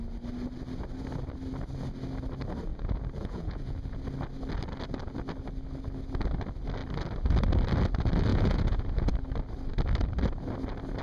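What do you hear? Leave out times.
Jet ski engine running at speed, its pitch rising and falling with the throttle, heard from aboard with wind buffeting the microphone and water rushing past.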